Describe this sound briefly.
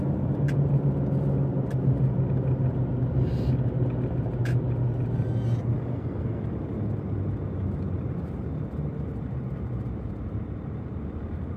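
12-valve Cummins inline-six diesel heard from inside the pickup's cab. Its engine note falls and quietens as the truck slows.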